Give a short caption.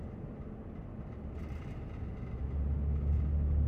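Car road and engine noise heard from inside the moving car.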